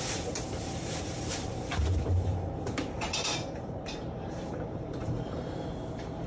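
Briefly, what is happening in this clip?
A few light clicks and knocks.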